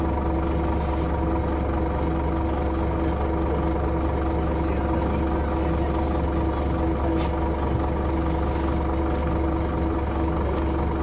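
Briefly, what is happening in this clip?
City bus engine idling at a stop, heard from inside the bus.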